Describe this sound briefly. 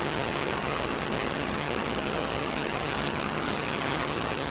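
Sea surf washing onto a beach: a steady rush of wave noise with no distinct breaks or strikes.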